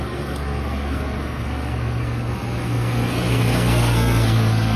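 An engine running steadily with a low hum. Its pitch steps up about two seconds in and it grows louder towards the end.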